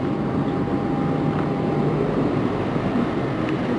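Steady outdoor street background noise, a low rumble like traffic, fading up at the start.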